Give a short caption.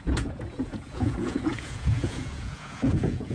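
Large drum fishing reel cranked by hand to wind in line, with irregular knocks and thumps from the reel and rod being handled.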